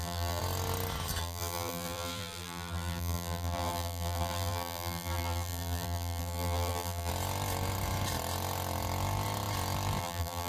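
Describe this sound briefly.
Vehicle engine running steadily with a strong low hum.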